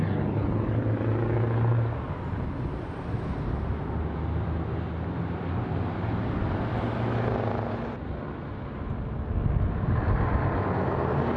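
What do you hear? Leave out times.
Scania trucks with loud exhausts driving past one after another, their diesel engines running under load and revving. The pitch rises and falls as each truck goes by.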